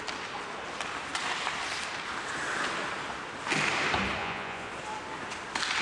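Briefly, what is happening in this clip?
Ice hockey play: skate blades scraping the ice and sharp clacks of sticks and puck.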